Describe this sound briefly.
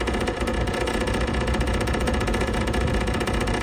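A diesel engine idling steadily.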